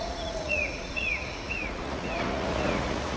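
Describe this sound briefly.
Night-time nature ambience.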